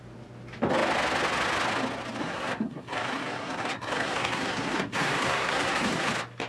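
Hand sanding of body filler on a car body panel with a Dura-Block sanding block: sandpaper rasping over the filler in long back-and-forth strokes. It starts about a second in, with brief breaks between strokes.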